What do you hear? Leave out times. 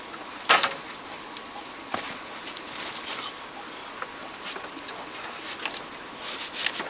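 Scattered light clicks and taps of split bamboo strips being handled as a bamboo lattice frame is assembled.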